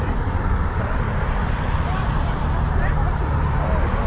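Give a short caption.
Race-convoy cars and a van driving past along a street, with spectators chatting.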